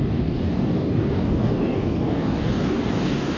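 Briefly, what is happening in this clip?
Ocean surf washing in over the shallows with wind on the microphone: a steady, even rush of noise with no separate events.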